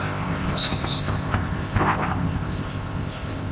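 A steady low rumble with birds chirping briefly over it about half a second in.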